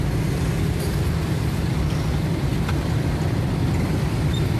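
Steady low rumble of city street traffic, with a faint click about three seconds in.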